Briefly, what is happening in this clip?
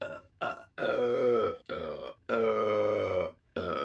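A woman burping over and over, about a dozen loud burps one after another.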